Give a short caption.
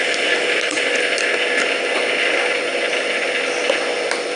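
Steady hiss and a faint hum of room tone with no voice, broken by a few sharp clicks.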